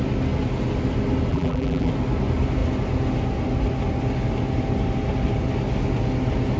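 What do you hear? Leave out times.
John Deere 9770 STS combine harvesting corn, heard from inside the cab, with the separator engaged and the corn head cutting. The machine gives a steady, unchanging drone: a hum of several even tones over a rushing noise.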